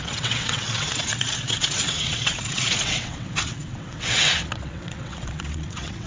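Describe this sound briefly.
Charred aluminium foil crinkling and crackling as it is pulled open and folded back by hand, in uneven spurts with sharp crackles.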